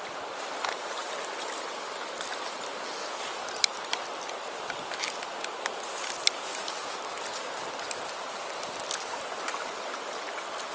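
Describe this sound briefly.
Shallow river flowing steadily over stones, with scattered short ticks and small splashes as a hooked trout thrashes at the surface.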